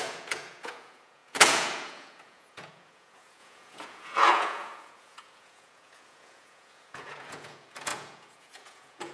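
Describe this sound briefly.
Plastic and sheet-metal clatter and knocks from a Dell desktop computer case as an optical drive is dropped into its drive bay and the case cover is closed. There are three loud single clunks.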